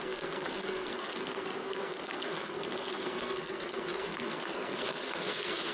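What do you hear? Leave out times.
Swarm of wild honey bees buzzing steadily around their nest, which has been broken open for its honeycomb, with a few sharp clicks and knocks from the comb being handled.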